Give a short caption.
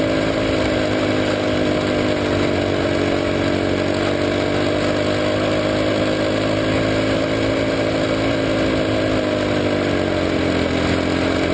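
Junior sprint car's engine running hard at racing speed, heard from onboard the car.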